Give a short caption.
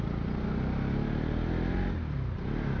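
Motorcycle engine running on the move.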